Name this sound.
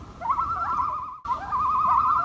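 bird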